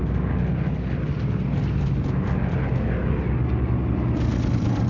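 Piston-engined propeller aircraft droning steadily overhead, with a low even engine hum and faint crackle on top.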